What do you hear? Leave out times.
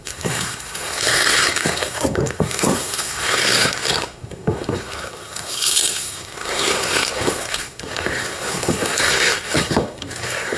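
Hands kneading and folding glossy white slime mixed with glitter, sequins and small beads, a continuous crackling and squishing.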